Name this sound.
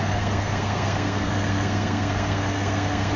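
machinery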